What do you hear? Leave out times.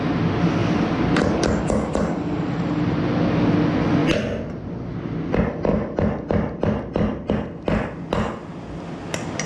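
Hammer striking a steel race driver, driving new bearing races into the front wheel hub of a Scag Tiger Cat mower.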